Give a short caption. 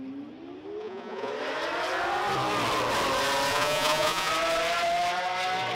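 Two Lamborghini Aventadors' V12 engines at full throttle off the drag-strip launch.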